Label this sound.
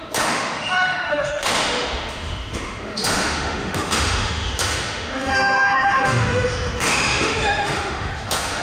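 badminton racket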